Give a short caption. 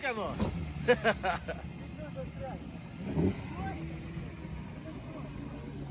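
Lada Niva off-road car's engine revving up and down again and again as it works through deep mud, with voices shouting over it.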